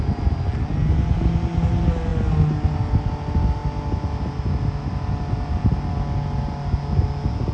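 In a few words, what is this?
angle grinder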